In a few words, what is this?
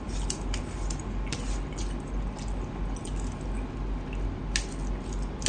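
hand mixing food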